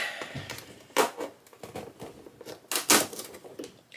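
Short rustles and tears of paper and cardboard, about a second in and again about three seconds in, as an advent calendar compartment is opened and a small gift is unwrapped.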